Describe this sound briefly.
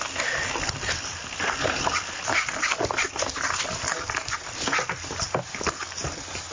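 Mountain bike being ridden over a dry leaf-covered trail: tyres crunching through leaves and over stones, with a dense, constant clatter of the bike rattling.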